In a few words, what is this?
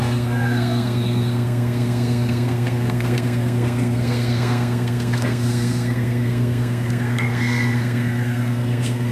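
chicken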